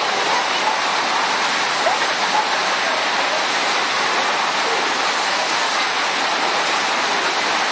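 Loud, steady rushing of water from a FlowRider surf-wave machine, a thin sheet of water pumped fast up its padded slope.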